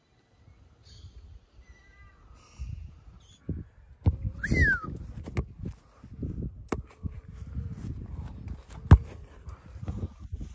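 Soccer ball being kicked on grass: a few sharp thuds, the loudest about eight and a half seconds in, with a short high call falling in pitch about four and a half seconds in.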